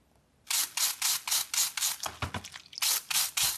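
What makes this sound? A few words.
scrub brush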